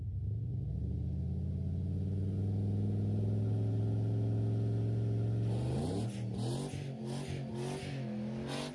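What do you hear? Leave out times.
Turbocharged 6.2 LS V8 of a Chevrolet Silverado crew cab revving hard while doing donuts in snow. The engine pitch climbs and falls over and over as the wheels break loose.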